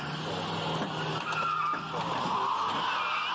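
Car tyres squealing and skidding on pavement with the engine running hard under load, as a car spins its wheels to force its way out. The squeal wavers in pitch throughout.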